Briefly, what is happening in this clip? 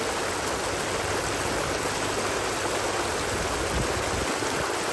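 A stream flowing steadily, an even rushing of water with a few brief low rumbles here and there.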